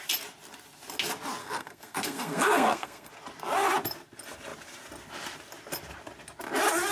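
Zipper of a soft guitar gig bag being pulled open, with rustling and handling knocks as the guitar is taken out.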